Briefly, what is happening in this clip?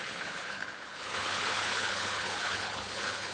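Lionel O gauge Scout steam locomotive running on three-rail track: a steady electric motor hum under the rattle of its wheels on the metal rails, growing louder a few times.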